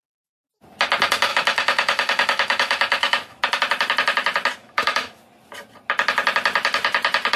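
Kitchen knife rapidly chopping onion on a plastic cutting board, about eight strikes half a second in runs of one to two seconds with short pauses between them, starting about half a second in.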